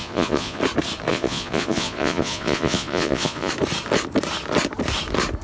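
Bellows air pump worked in brisk, even strokes, about three or four a second, each stroke pushing a puff of air through the hose to inflate an inflatable boat. The pumping stops shortly before the end.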